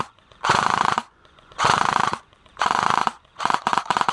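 Airsoft rifle firing short full-auto bursts of rapid shots, about one a second, with the last burst chopped into several quick strings.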